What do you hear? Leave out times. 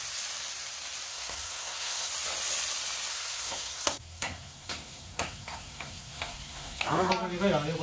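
Meat frying in oil in a metal wok, sizzling steadily as a perforated metal ladle stirs and scrapes it against the pan.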